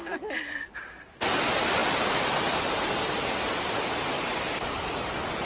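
Iguazú River water rushing over rapids at the top of Iguazú Falls: a steady, even rush that comes in abruptly about a second in.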